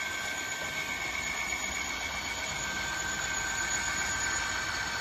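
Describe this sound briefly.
N scale model freight train, headed by Bachmann Dash 8-40CW diesel locomotives, running along the layout track. A steady whine and hum comes from the running train.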